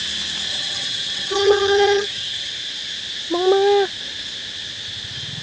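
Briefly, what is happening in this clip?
Stray dog barking.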